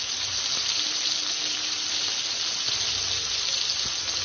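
Bata fish steaks shallow-frying in hot mustard oil in a wide kadai: a steady sizzle as the first side cooks through.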